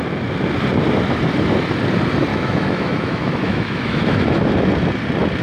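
Motorcycle riding at road speed: wind buffeting the microphone in a steady, churning rumble over the running engine.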